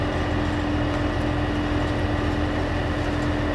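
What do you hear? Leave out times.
Steady drone of running engines with a constant hum and whine, heard from inside a car.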